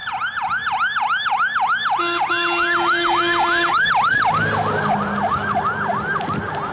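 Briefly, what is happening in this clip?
Fire engine siren in a fast, repeating yelp, growing louder as the truck approaches.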